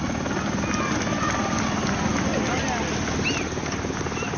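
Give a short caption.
Roadside sound at a pro bike race.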